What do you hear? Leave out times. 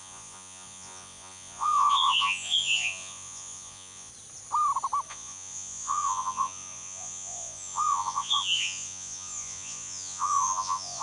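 Zebra doves calling back and forth.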